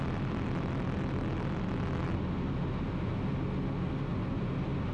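Ultralight aircraft's piston engine and propeller running steadily in flight, a constant low drone under a layer of hiss. The hiss thins a little just over two seconds in.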